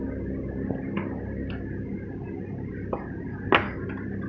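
White cardboard phone box and its parts handled on a table: a few light clicks and knocks, the loudest about three-quarters of the way in, over a steady low hum.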